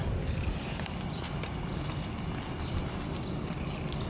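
A small animal's high, rapid, even trill, lasting about two and a half seconds from about a second in, over a steady low rumble.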